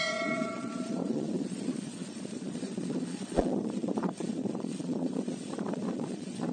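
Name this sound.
bell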